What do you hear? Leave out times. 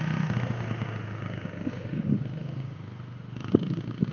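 Quad bike (ATV) engine running steadily at low speed, with people calling out, whooping and laughing over it.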